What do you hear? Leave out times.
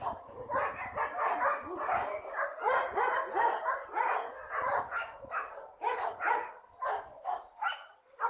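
Dogs barking and yipping almost without a break, the calls crowding over one another, with a few short lulls.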